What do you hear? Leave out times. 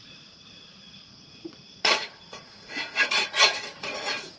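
Twigs crackling as they burn in a small folding metal twig stove.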